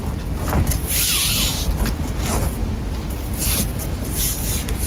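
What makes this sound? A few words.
paracord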